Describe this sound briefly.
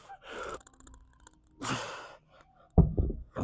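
A man breathing hard after a heavy set of dumbbell lateral raises.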